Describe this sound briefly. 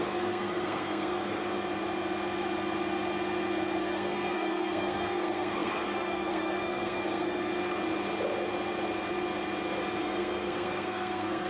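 Benchtop metal lathe starting up.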